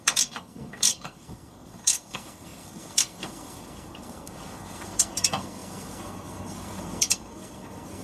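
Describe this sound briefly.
Hand work on an engine-bay pipe and its metal brackets: scattered clicks and knocks.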